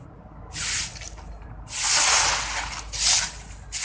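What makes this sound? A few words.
floor scrubbing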